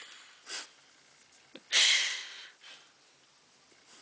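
Breath noise close to the microphone: a short sniff-like puff, then a louder, half-second huff of breath about two seconds in, with a faint click just before it.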